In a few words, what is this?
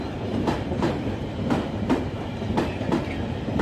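freight train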